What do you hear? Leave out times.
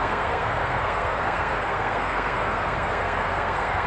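Steady outdoor background noise: an even hiss, with a faint low hum that fades in and out, and a faint high ticking repeating evenly throughout.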